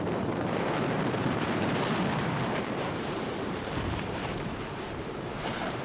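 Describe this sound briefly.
Wind rushing over a helmet-mounted camera's microphone as a BASE jumper free-falls off a cliff: a steady, loud rushing noise.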